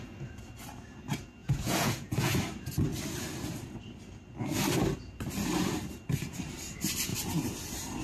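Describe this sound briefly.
A cardboard shoe box being handled on a wooden tabletop: hands rubbing and sliding over the cardboard as the box is turned.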